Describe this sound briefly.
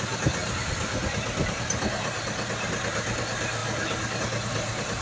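A passenger boat's inboard engine running steadily, an even low hum, with a few faint knocks and distant voices.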